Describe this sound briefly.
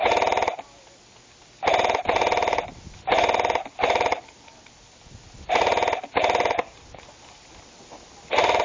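Paintball marker firing in rapid bursts: several short bursts, mostly in pairs.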